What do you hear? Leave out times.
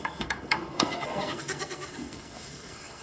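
Goat kids bleating.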